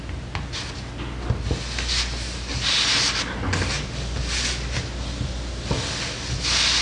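Paper rubbing and sliding as a sheet is turned on the table, loudest about two and a half seconds in and again near the end, with a fingertip's small dabs and scrapes in the acrylic paint between.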